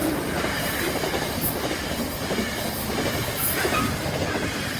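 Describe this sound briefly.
Freight train wagons rolling past close by at steady speed: a continuous rumble of steel wheels on rail, with irregular sharp wheel clicks over the rail joints.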